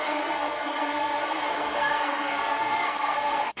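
JFK AirTrain car in motion, heard from inside: steady running noise with a whine of several held tones from its linear-induction drive. The sound drops out for an instant near the end.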